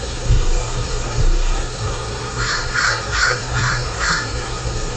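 An American crow cawing five times in quick succession about two and a half seconds in. Before it there are a couple of dull, low thumps close to the microphone.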